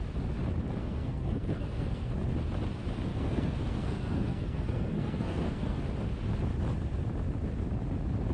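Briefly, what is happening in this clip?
Steady, loud wind rumble on the microphone of a vehicle driving along a road, with no breaks or sudden events.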